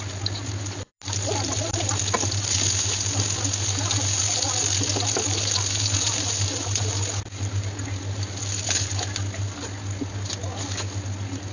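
Potato fritters frying in shallow oil in a wok: a steady sizzle over a low, even hum. The sound drops out for an instant about a second in.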